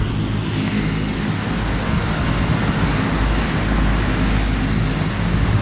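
Outdoor air-conditioning condenser units running: a steady whoosh of the condenser fans over a low, steady hum.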